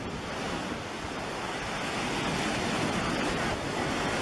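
Ocean surf breaking and washing onto a beach, with wind on the microphone; the rush grows louder about halfway through.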